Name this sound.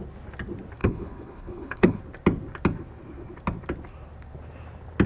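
stylus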